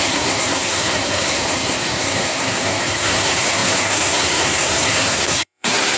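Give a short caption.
Steady rain falling on trees and foliage, an even hiss.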